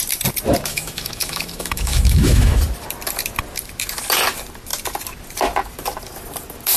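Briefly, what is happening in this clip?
Scattered small clicks, taps and rustles of hands handling electrical wires and a plastic socket mounting frame, as a blue wire with a crimped ferrule is pushed into a USB socket's terminal.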